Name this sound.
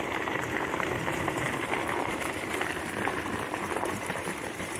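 tyres on gravel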